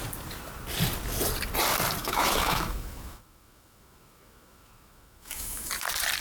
Sound effects > Human sounds and actions
Walking slowly in the forest Location: Poland Time: November 2025 Recorder: Zoom H6 - XYH-6 Mic Capsule
slow, walking, rustle, leaves, stereo, forest